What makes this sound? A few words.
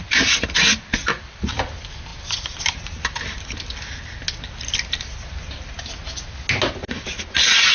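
brush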